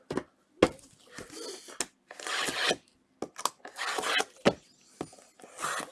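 Sealed trading-card boxes being shuffled and restacked by a gloved hand: the boxes' plastic wrapping rustles and scrapes in short bursts, with several sharp knocks as boxes are set down against each other.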